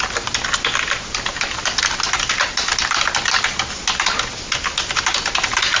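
Typing on a computer keyboard: a run of quick, irregular keystrokes as a web address is typed in.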